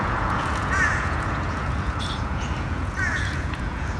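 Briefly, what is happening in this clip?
Crows cawing.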